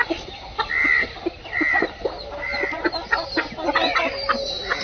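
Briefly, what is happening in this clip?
Free-range desi chickens clucking and calling.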